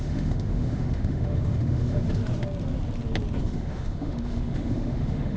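Bus engine and road rumble heard from inside the cabin as the bus pulls away, a steady low drone with a few light clicks and rattles.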